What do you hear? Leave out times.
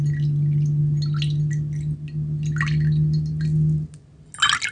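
Water dripping and splashing onto ceramic dishes in many short, separate bursts as a wet sponge is squeezed over them.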